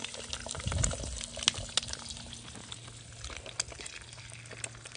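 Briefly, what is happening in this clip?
Eggs and dates frying in hot oil in a shallow metal pan: a steady crackling sizzle full of small pops.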